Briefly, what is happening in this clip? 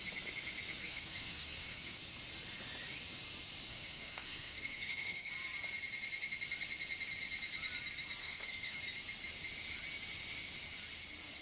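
Summer cicadas calling in a steady high chorus, with evening cicadas (higurashi) giving rapid pulsed phrases now and then.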